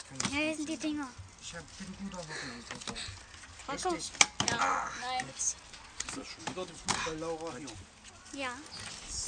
gotha, kjz big palais, im pavillon - donnerbuddys basteln
im außenpavillon am kinder- und jugendzentrum big palais beim basteln mit kleinen kindern. wir basteln donnerbuddys (zum film ted). kinderstimmen, betreuer, verkehr, passanten.